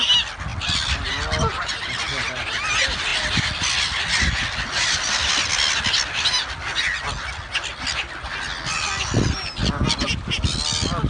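A flock of black-headed gulls calling all at once: a dense chorus of many overlapping harsh cries that never lets up.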